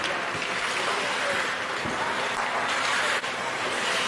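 Ice hockey play in the rink: a steady hiss of skates on ice mixed with spectators' voices, broken by several sharp clacks of sticks and puck.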